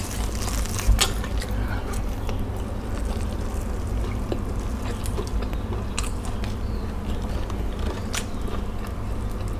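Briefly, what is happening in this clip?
A person chewing and smacking while eating fried fish and rice with her fingers, with scattered sharp clicks and crunches throughout.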